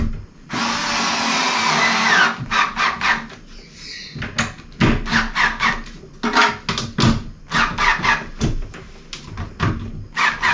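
Small electric screwdriver running for about two seconds, driving a screw into the crate's soft-wood panel. It is followed by a string of irregular clicks and knocks as screws and the wooden crate are handled.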